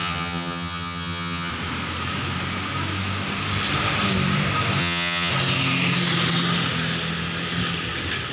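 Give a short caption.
Street traffic.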